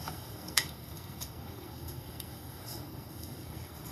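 A few light clicks and rustles of small items being handled, the sharpest just under a second in, over a steady low room hum.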